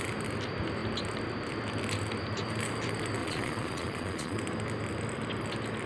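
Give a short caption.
Small plastic baby rattle toys being handled, giving scattered light irregular clicks and rattles.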